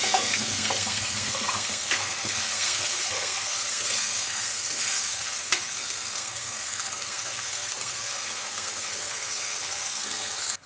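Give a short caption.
Wet onion, garlic, green chilli and tomato paste sizzling loudly after going into hot mustard oil in a kadhai, stirred with a steel spoon.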